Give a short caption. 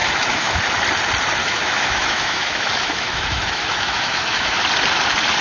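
A dense school of pangasius catfish thrashing at the pond surface in a feeding frenzy: a continuous, steady rush of splashing water.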